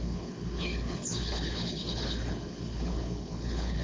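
A songbird singing faintly: a few quick falling chirps about a second in, then a high falling note that breaks into a rapid trill lasting about a second, over a steady low hum.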